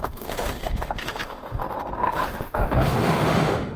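A steel chain rattling and clanking against wooden boards and a metal sprocket as it is pulled by hand. The clatter is irregular throughout, with a heavier stretch of scraping rattle in the last second.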